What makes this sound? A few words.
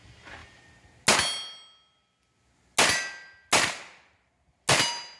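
gun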